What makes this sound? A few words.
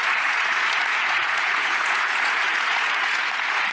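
applause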